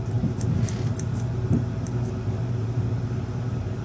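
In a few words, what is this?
background hum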